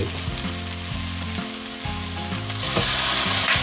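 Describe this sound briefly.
Floured cod fillets frying in butter in a frying pan: a steady sizzle.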